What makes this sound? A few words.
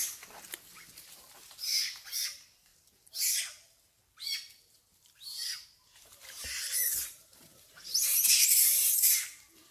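monkey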